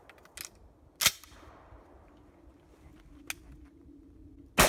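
Shotgun being readied and fired: a sharp metallic clack of the action closing on a shell about a second in, then near the end a single loud shotgun blast from a Federal Premium Gold Medal Grand clay target load, cut off abruptly.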